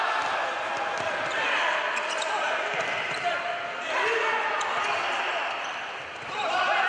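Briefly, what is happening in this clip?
Futsal match sound in a large sports hall: the ball thudding off players' feet and bouncing on the hard court, with shouting voices echoing.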